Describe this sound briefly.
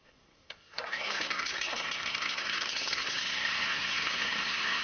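3000-watt inverter generator starting: a click.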